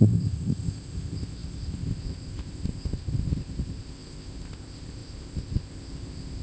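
Steady high-pitched insect trilling outdoors, with an uneven low rumble and a few soft bumps on the microphone.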